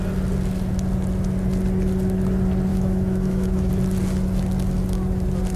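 A steady low engine hum holding one pitch, over low rumbling noise.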